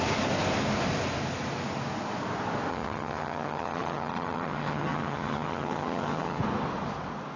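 Road traffic passing beneath the railway bridge: a steady rush of car tyres and engines that swells twice and fades away near the end, with a couple of short sharp knocks late on.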